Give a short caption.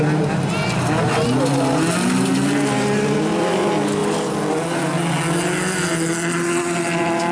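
Several bilcross cars' engines revving hard together as they race, their overlapping pitches climbing and dropping.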